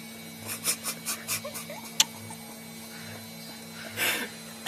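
A baby's mouth noises and small squeaks while sucking on a sour lemon slice: a quick run of short breathy sounds, one sharp click about two seconds in, then two more breathy bursts near the end.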